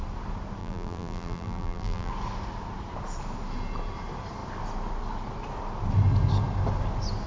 The church of Saint Jacob
The church of saint Jakob between Old Town Square and Náměstí Republiky in Malá Štupartská street, behind Ungelt. At the entrance is hanging human hand, referring to the old legend about the thief, who wanted to steal a statue of Maria. Holy Mother grasped his hand and didnt relese him untill the guards came in the moring.Another story connected to the church is about certain Jan z Mitrovic who was burried alive and the thirds goes about the famous hero Jan Tleskač from the book for boys by Jaroslav Folglar Stínadla se bouří.